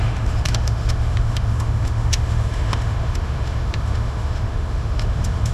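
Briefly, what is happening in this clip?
Small sharp clicks and metallic taps of a screwdriver and a single-pole light switch being handled while its two wires are swapped on the terminals, over a steady low rumble.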